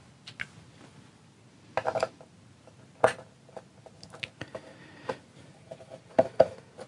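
A screwdriver backing out the small screws of the rear cover plates on a Taylor Solidbody guitar body: scattered light clicks and taps of metal on screw heads and of the plates and screws being handled.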